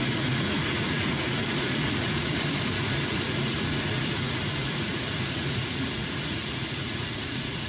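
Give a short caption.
Two-post car lift being lowered.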